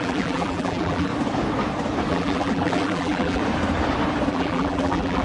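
Intermodal freight train of flatcars carrying highway trailers rolling steadily past, wheels running on the rails.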